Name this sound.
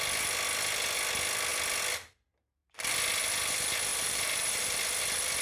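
impact wrench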